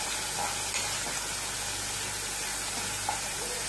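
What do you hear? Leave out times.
Chopped red onion sizzling in ghee and oil in a nonstick pan, being sautéed until it softens. A spatula stirs it and knocks and scrapes against the pan.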